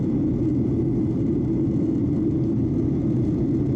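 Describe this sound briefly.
Steady roar of a twin-engine jet airliner's engines and rushing air, heard inside the passenger cabin as it climbs out after take-off, with a faint steady high whine over it.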